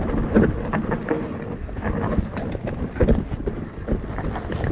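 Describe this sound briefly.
E-mountain bike riding down a rough trail: tyres rumbling over dirt, with frequent knocks and rattles from the bike, and wind buffeting the camera microphone.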